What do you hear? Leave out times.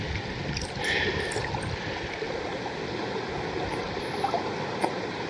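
Steady rush of a flowing creek.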